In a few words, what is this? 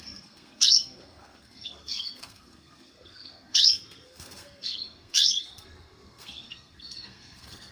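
canary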